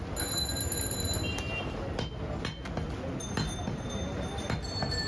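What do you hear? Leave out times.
Butcher's cleaver chopping goat meat on a round wooden block: about five sharp chops, unevenly spaced, several with a brief metallic ring.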